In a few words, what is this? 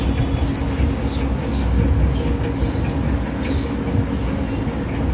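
hum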